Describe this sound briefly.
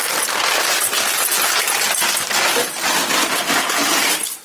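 Brown paper bag crackling and tearing as an Australian Terrier chews and shreds it: a dense run of crinkles and rips.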